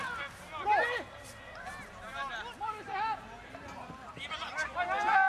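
Men's voices calling and shouting out on a football pitch in short bursts, with one long held shout near the end.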